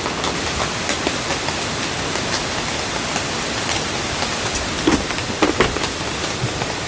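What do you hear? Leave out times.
Steady rain falling on the tent, a continuous hiss, with scattered sharp clicks and knocks from a folding camp table and plastic tub being handled.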